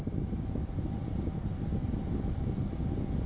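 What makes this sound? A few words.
van engine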